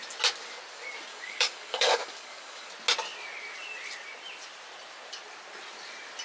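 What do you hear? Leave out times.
Metal utensils clinking against dishes or a pot.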